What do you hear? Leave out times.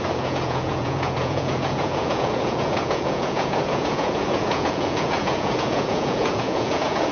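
A train running along its track, its wheel and rail noise continuous.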